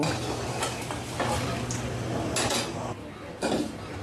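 Steel spatula scraping and knocking against a metal kadai as fried eggplant pieces are lifted out of hot mustard oil, over a light sizzle. A few short scrapes, the loudest two near the end.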